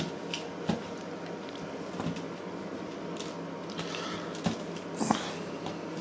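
Oil-coated pumpkin wedges being handled and set down on a parchment-lined roasting tray: soft wet squishes and scattered light knocks, the sharpest a little after four and a half seconds in, over a faint steady hum.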